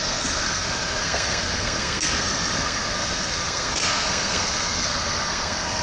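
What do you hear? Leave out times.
Small electric drive motors of a model trash-collecting robot boat running steadily with a faint whine as it moves slowly under automatic control, with a few sharp clicks scattered through.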